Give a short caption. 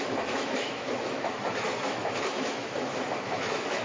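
Japanese commuter electric train passing close by over a level crossing, its wheels clattering over the rail joints in a clickety-clack.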